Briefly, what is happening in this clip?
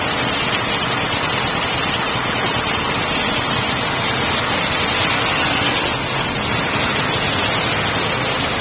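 Dense, steady roar of city street traffic.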